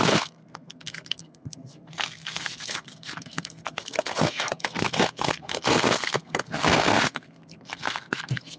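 Trading card pack wrappers from 2017 Panini Donruss Elite Football crinkling and tearing in bursts as the packs are opened by hand. Short light clicks fall between the bursts.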